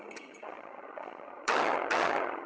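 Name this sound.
pistol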